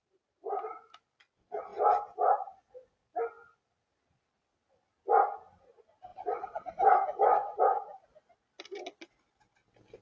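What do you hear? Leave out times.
Crows cawing: short, harsh calls given singly and in runs of several.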